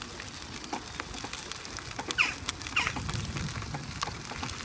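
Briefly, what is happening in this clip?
A powered wheelchair rolls along a gravel path, its tyres crackling quietly over the grit under a low steady rumble.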